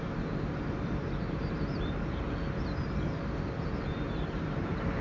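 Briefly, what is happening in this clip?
Jet airliner engines rumbling steadily beside an airport runway.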